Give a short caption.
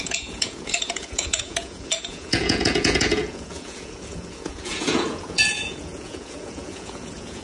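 A metal fork clinking and scraping against a glass jar and an aluminium stockpot while crab paste is scooped out of the jar into the pot.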